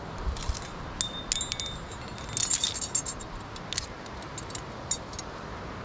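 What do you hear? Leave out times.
Climbing rack of carabiners and metal gear jangling.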